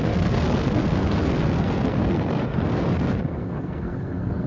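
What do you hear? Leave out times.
Golfstream (Parsun) T8 8 hp two-stroke outboard motor running at speed, mixed with heavy wind rush on the microphone and wake spray.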